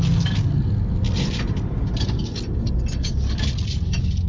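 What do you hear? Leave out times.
Heavy steel tow chains clinking and rattling in many short, sharp clinks as they are handled around a tow truck's underlift, over a heavy low rumble of strong wind on the microphone.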